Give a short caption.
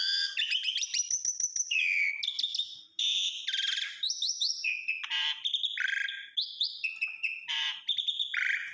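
Asian pied starling (jalak suren) singing at length: a loud, nearly unbroken string of varied phrases, with rapid chattering rattles, whistled notes and squeaky glides. This is the bird running through its repertoire of learned phrases ("bongkar isian").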